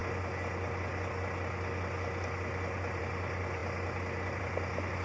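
Volvo VNL semi truck's diesel engine idling steadily, a low even hum heard inside the cab. A faint click about four and a half seconds in as wire strippers bite on the ignition wire.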